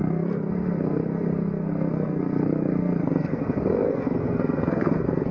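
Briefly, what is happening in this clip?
Enduro dirt bike engine running at low revs, its pitch rising and falling with the throttle as the bike picks its way over rough ground. Occasional knocks and clatter.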